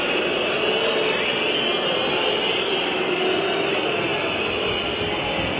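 Steady crowd noise from a large football stadium: a continuous even roar from thousands of fans, with no single event standing out.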